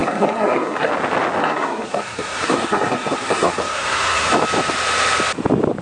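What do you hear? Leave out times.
Fire-scene ambience: a steady rushing noise with a faint steady whine from fire-engine pumps and hose jets.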